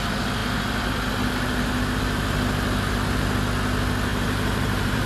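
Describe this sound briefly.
Diesel generator set starting up.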